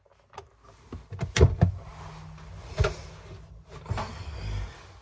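Clothes being handled on a tabletop: fabric rustling, with a few knocks about one and a half, three and four seconds in.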